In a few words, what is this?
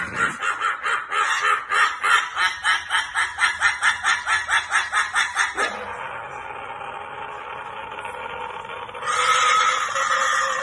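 bird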